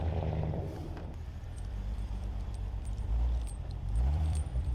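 Vehicle engine running steadily, rising in pitch briefly about four seconds in, with light metallic clinking of tyre chains.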